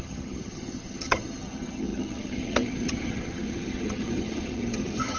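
A utensil stirring chicken strips in sauce in an enamel pot, with a few sharp clicks against the pot, over a steady low hum.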